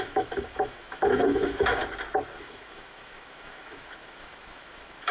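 Handling noises inside a bare fibreglass hull: a quick run of knocks and clicks as tools and gear are shifted about, then one more click near the end.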